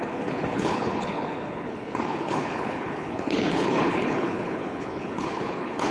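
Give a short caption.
Tennis ball being hit and bouncing on an indoor hard court.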